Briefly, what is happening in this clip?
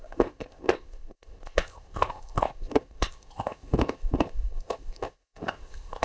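Close-miked crisp crunching and chewing of a crunchy white dessert, with rapid crackling bites in runs broken by short pauses.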